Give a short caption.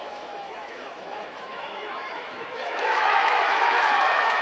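Aluminium baseball bat hitting a pitched ball, one sharp ringing ping.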